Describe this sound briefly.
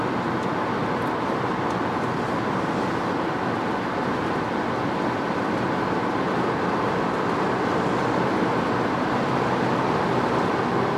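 Inside the cabin of a Peugeot 208 1.2 PureTech 110 at motorway speed, about 135 to 150 km/h: steady tyre and wind noise with the engine running underneath, rising slightly in loudness as the car gains speed.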